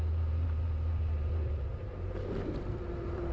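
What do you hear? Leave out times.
Motorcycle engine recorded from the bike itself: a steady low note while rolling slowly.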